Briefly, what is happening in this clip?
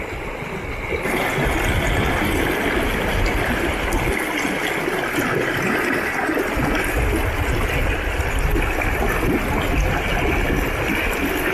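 Shallow river running over rocks in small riffles: a steady rushing and gurgling of water.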